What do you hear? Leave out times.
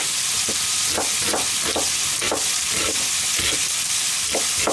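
Kitchen knife chopping an onion on a cutting board.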